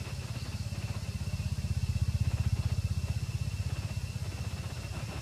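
An engine running with a rapid low pulse, swelling about two seconds in and easing off toward the end, over a steady high-pitched tone.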